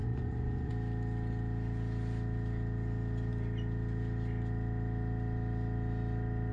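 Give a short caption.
Steady electrical hum of a Shinano Railway SR1 series electric train, heard as a stack of unchanging tones with no rise or fall in pitch.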